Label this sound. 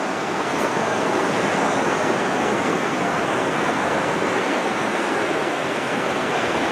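surf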